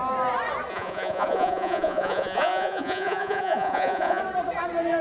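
A man's voice delivering stage lines in Telugu with long held notes, some drawn out for about a second.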